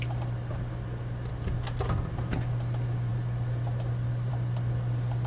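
Irregular clicks from a computer mouse and keyboard as files are selected and copied, over a steady low hum.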